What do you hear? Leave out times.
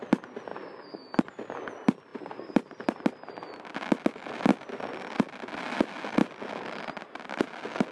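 Fireworks display going off: a rapid run of sharp bangs over continuous crackling.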